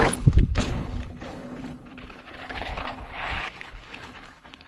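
Mountain bike riding on a dirt singletrack: tyres crunching over the dirt and the bike rattling over bumps. The loudest knocks come in the first second, and there is a louder hiss of tyres on loose dirt about three and a half seconds in.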